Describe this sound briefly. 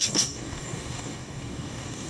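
Lab bench gas tap opened, gas hissing steadily through the hose to the burner.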